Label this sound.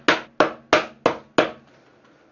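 tapping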